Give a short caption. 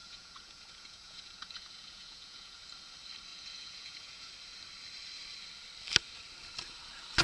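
Water lapping and sloshing against the side of an inflatable boat drifting on calm sea, a steady faint hiss.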